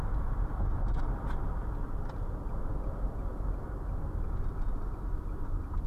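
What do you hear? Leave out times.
Cabin noise of a car driving on city streets, picked up by a dashcam's built-in microphone. It is a steady low rumble of road and engine noise.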